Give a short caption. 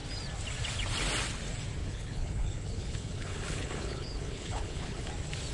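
Outdoor farm ambience: small birds chirping in short repeated calls over a low steady wind rumble on the microphone.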